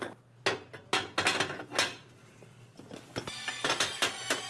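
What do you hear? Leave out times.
Metal kitchenware clanking and clinking on a fish-shaped bread (bungeoppang) grill: irregular sharp knocks, some ringing briefly.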